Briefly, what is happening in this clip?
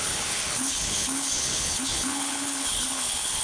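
Disc sander running with a thin perforated steel strap held against its abrasive disc, grinding the strap's end to a point.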